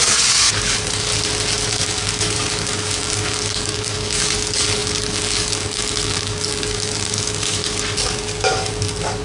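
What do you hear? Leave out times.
Fried rice sizzling in a hot non-stick pan as it is stirred with a spatula.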